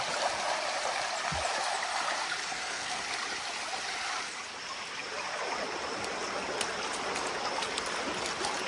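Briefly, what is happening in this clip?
Shallow forest creek running over rocks: a steady rush of water with trickling.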